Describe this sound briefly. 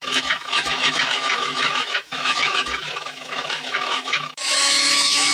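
Clicking and rubbing as the head-height crank of a Makita 2012NB thickness planer is turned by hand.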